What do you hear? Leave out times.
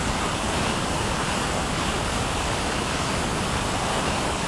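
Steady rushing of airflow over an RC model glider's onboard camera in gliding flight.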